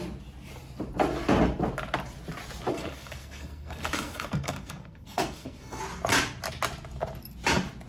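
Irregular clicks and light knocks of electric-bike wires, connectors and parts being handled, the loudest about six and a half seconds in.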